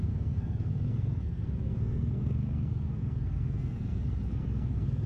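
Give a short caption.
Riding a bicycle through city traffic.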